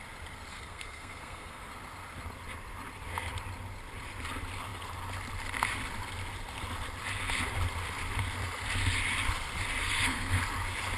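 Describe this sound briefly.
Sea water lapping and splashing against a kayak's hull and paddle, over a steady low rumble.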